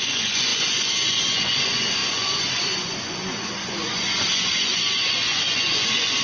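Steady rushing hiss of background noise, easing off briefly around the middle and then returning.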